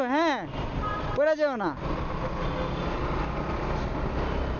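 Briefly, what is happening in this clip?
Motorcycle riding through traffic: a steady rumble of wind and engine is heard throughout.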